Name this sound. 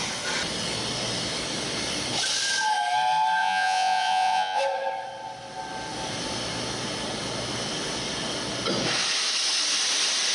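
steam locomotive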